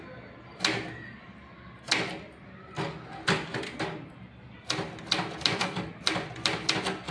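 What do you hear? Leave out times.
Keys of a Godrej Prime manual typewriter striking the platen as a word is typed. After a quiet start, single keystrokes come slowly and unevenly.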